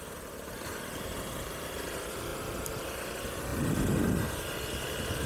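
Honda Bros 160 single-cylinder motorcycle engine running steadily while riding, with a louder rush lasting about half a second about four seconds in.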